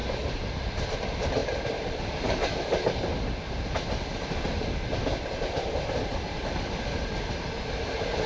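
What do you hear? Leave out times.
Passenger train compartment car running at speed along the line: a steady rumble of wheels on the rails with scattered wheel clicks over rail joints, picked up at the carriage window.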